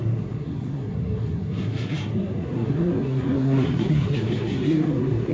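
A motor vehicle engine running steadily as a low hum, swelling and shifting in pitch near the middle as if revved or passing. A few short, higher scratchy sounds lie over it.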